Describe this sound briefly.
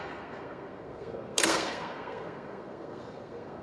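10 m air pistols firing in an indoor range.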